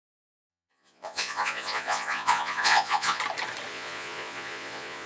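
Ground meat and tofu simmering in a frying pan, sizzling and crackling as beaten egg is poured in. It starts about a second in, and the crackling thins out into a steady sizzle after a couple of seconds.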